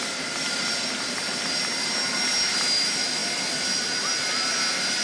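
Jet engines of the Boeing 747 Shuttle Carrier Aircraft running at close range: a steady rushing roar with a high turbine whine held on several even tones.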